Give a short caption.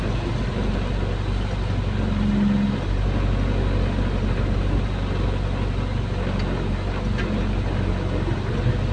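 Hydraulic excavator's diesel engine running steadily inside the cab, with the note swelling briefly several times as the hydraulics take load while the arm and bucket dig.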